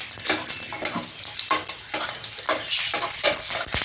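Cashews and raisins sizzling as they fry in a steel pan, with a metal spoon scraping and clinking against the pan as they are stirred; a sharp clink just before the end.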